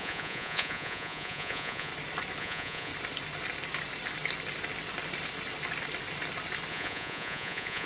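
A pan of nishime simmering on a gas stove, a steady bubbling hiss as the broth is cooked down to about half. Light clicks of chopsticks against the pan, one sharper about half a second in.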